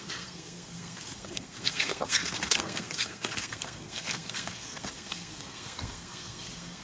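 Paper pages of a CD booklet being turned and handled: a cluster of soft rustles and light taps about one and a half to three and a half seconds in, with fainter ones afterwards.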